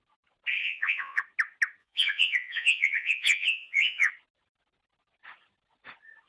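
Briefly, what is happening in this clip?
Green leafbird (cucak ijo) singing loudly.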